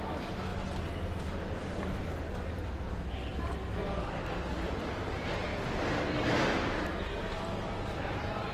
Ascolto il tuo cuore, città. I listen to your heart, city. Chapter LXXXV - Round Midnight on the road again in the time of COVID19: soundscape.
"Round Midnight on the road again in the time of COVID19": soundscape.
Chapter CLXXV of Ascolto il tuo cuore, città. I listen to your heart, city
Friday, June 10th, 2021. The third night of new disposition for curfew at midnight in the movida district of San Salvario, Turin. More than one year and two months after emergency disposition due to the epidemic of COVID19.
Start at 11:48 p.m. end at 00:18 a.m. duration of recording 30’22”
The entire path is associated with a synchronized GPS track recorded in the (kmz, kml, gpx) files downloadable here:
Piemonte, Italia